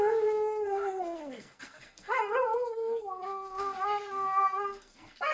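A dog howling: two long howls, the first sliding down in pitch as it ends, the second wavering at first and then held steady, followed by a short bark near the end.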